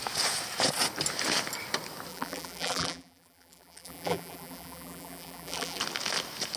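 Boots shuffling and scuffing on dry leaves and gravel beside a car, then a car door slammed shut a little over two and a half seconds in, the loudest sound. After a moment of silence, footsteps crunching on a gravel track.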